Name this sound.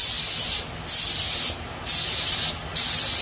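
spray gun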